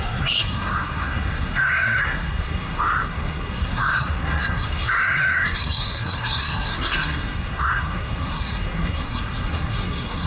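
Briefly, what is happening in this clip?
Outdoor bird ambience.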